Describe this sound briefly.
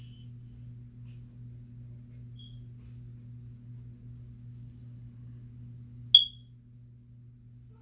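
A steady low hum with a few brief high-pitched chirps, unevenly spaced.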